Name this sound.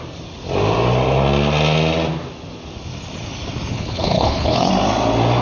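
boat engine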